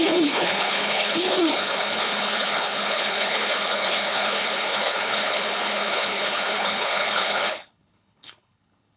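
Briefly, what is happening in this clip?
Portable rechargeable cup blender's small motor running steadily, a whir with a low hum.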